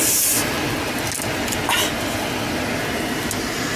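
Steady hum inside a parked car's cabin. Near the start there is a brief hiss as a soda bottle cap is twisted, and a few light clicks follow from the bottle and packaging being handled.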